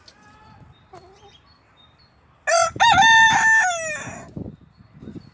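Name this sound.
rooster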